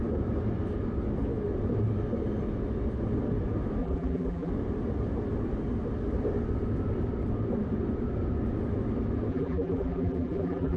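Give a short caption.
Toei 5300-series subway car with Mitsubishi GTO-VVVF control running at steady speed, heard from inside the passenger cabin: a continuous rumble of wheels and running gear, with a faint wavering whine at times.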